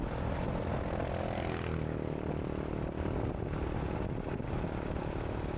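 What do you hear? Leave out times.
Motorcycle engine running at road speed with wind rushing over the microphone.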